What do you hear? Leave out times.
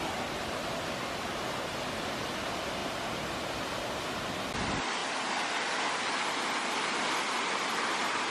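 Waterfall rushing, a steady loud roar of falling water.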